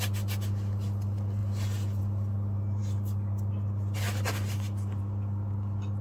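A plastic scone cutter pressed and twisted through soft dough against a wooden board gives short scraping rubs: a quick run of them at the start, then single scrapes about one and a half and four seconds in. A steady low hum runs underneath.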